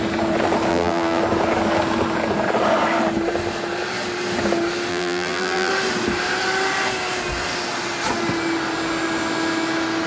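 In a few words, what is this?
shop vacuum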